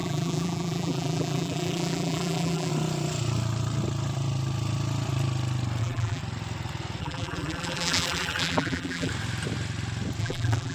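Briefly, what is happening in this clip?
A vehicle engine runs steadily while driving.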